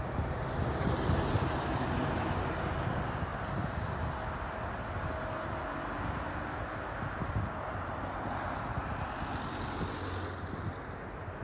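Boeing 777-200's twin jet engines at takeoff thrust, a steady loud rumble as the airliner accelerates down the runway away from the listener and lifts off, easing a little near the end.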